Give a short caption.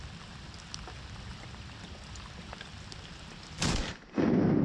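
Steady rain pattering with scattered drop ticks.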